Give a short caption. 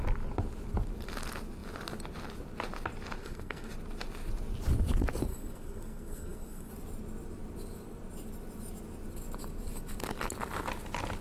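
Reformed gym chalk blocks crushed and crumbled by hand in a tray of chalk powder: irregular crunches and snaps of blocks breaking, with softer powdery squeezing and scraping between.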